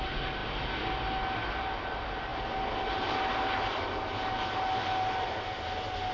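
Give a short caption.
Boeing 787-8 airliner's jet engines at takeoff thrust during the takeoff roll: a loud, steady jet roar with a high whine that rises slightly in pitch.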